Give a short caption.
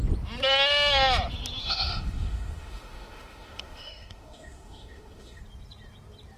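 A sheep bleating in a pen of sheep and lambs.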